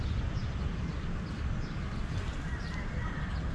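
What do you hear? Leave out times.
Scissors snipping leafy stems off a shrub.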